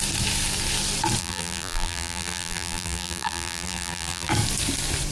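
Sliced onions sizzling in hot oil in a non-stick frying pan as they are stirred. A few sharp clicks of the stirring utensil against the pan sound through it, the loudest about three and a half seconds in.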